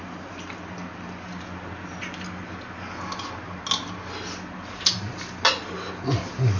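A person eating stew: a metal spoon clicking a few times against the plate and quiet chewing, with a short low hum of a voice near the end, over a steady low background hum.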